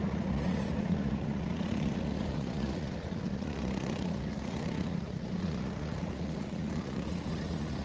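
Engines of a pack of dirt-oval racing karts running as the karts circle the track: a steady, continuous buzz.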